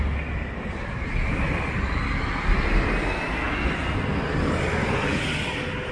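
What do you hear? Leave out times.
Road traffic at a city intersection: steady noise of vehicles passing.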